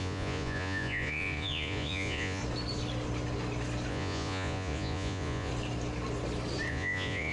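Birds chirping in two spells, a second or two in and again near the end, over a steady low hum.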